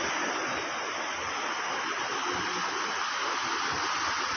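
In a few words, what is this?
surf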